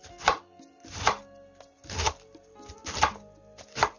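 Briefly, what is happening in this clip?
Chef's knife shredding cabbage on a wooden cutting board.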